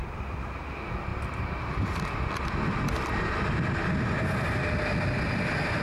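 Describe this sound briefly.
SBB ICN electric tilting train passing at speed.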